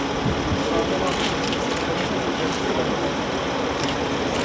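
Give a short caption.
Outdoor street background: a steady vehicle engine hum under indistinct voices of a small gathering, with scattered short clicks.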